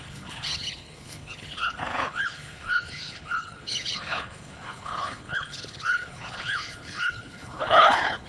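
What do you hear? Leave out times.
Forest ambience.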